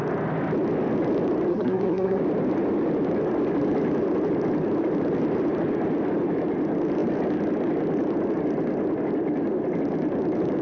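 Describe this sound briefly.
Freight train rolling past: a steady rumble of locomotive and hopper cars on the rails.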